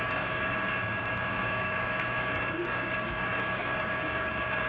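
Loud, steady hiss and hum with several steady whining tones running through it, like the boosted noise floor of an amplified recording. No distinct barks stand out.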